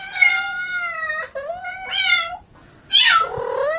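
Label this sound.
cat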